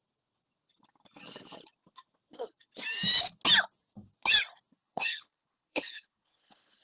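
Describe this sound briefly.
A woman coughing after inhaling from a glass water pipe (bong).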